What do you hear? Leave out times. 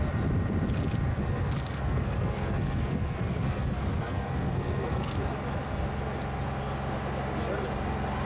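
Boom lift's engine running with a steady low drone.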